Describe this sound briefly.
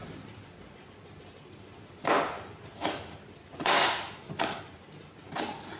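Kitchen knife chopping vegetables on a plastic cutting board.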